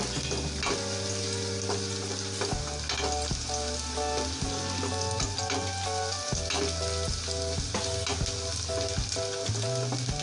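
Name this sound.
frying food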